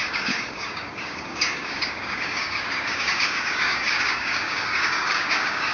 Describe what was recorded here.
Walking on the river Seine bank, we disturbed a huge crows and jackdaws group.